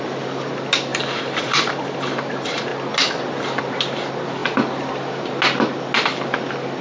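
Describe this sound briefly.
Irregular sharp clicks and light taps, about a dozen spread unevenly, as small objects are handled.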